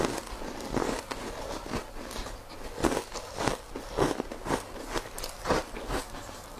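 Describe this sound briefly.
Close-miked biting and crunching of ice cubes coated in matcha powder: a steady run of irregular crunches as the ice is bitten and chewed.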